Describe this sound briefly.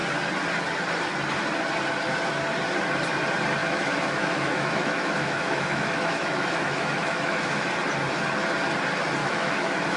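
Plastic recycling machinery running steadily: electric motors and a plastic extruder give a continuous drone with a couple of steady whining tones.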